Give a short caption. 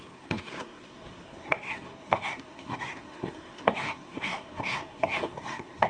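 A knife cutting raw pork liver on a wooden chopping board.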